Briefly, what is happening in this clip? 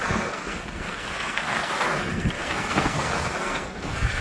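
Skis scraping and carving over packed, chopped-up snow.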